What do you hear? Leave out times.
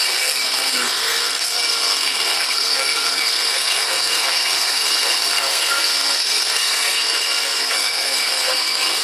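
Electric angle grinder with a carbide disc running continuously while it grinds the bark and outer wood off a log round, a steady harsh grinding whose motor pitch wavers and dips slightly as the disc bears into the wood.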